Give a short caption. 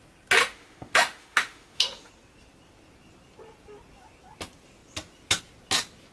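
Billhook machete chopping and splitting bamboo against a wooden block.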